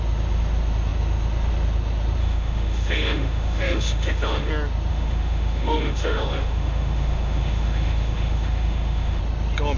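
Semi truck's diesel engine and road noise droning steadily inside the cab, a deep even rumble while the truck pulls up a mountain grade under load, its engine temperature rising a little.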